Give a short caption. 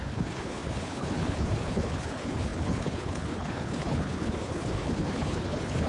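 Steady wash of wind and sea water at an ocean rock pool, with small splashes from freestyle swimmers' strokes.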